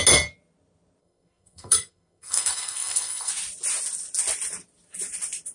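A metal measuring spoon rapped about six times in quick succession against the rim of a mixing bowl, ringing clinks, with one lighter click a moment later. Faint intermittent rustling follows from about halfway in.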